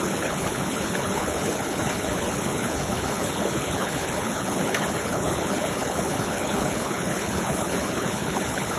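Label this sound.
running water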